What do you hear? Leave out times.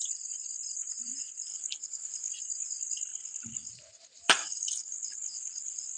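Crickets chirping in a steady, high, pulsing trill.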